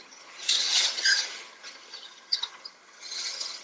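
Handling of an embroidered canvas shoulder bag on the body: clothing and fabric rustle, with a few sharp clicks of the strap's metal clasps and dangling D charm. The loudest click comes about a second in.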